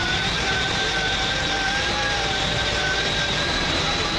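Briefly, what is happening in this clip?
Electric angle grinder with a number 4 granite polishing pad running steadily against the edge of a black granite slab. Its whine wavers slightly as it is pressed along the stone.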